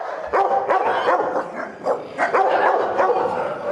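Several shelter dogs barking together in their kennel cages, their barks overlapping in a continuous clamour.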